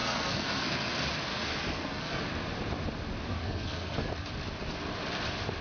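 Intamin steel looping roller coaster Colossus, its train running over the track, mixed with steady wind buffeting the microphone. A short, sharp sound comes near the end.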